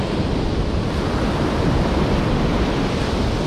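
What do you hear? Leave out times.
Atlantic surf breaking on a sandy beach: a steady rush of water.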